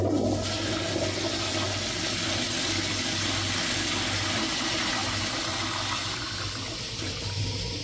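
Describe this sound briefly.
Flushometer-valve toilet flushing.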